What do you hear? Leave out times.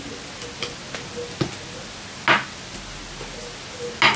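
Small clicks and snaps of loom rubber bands being stretched and slipped over a small plastic loom tool by hand: a few light scattered clicks.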